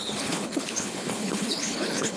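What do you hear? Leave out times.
Footsteps on a rocky, leaf-strewn dirt trail.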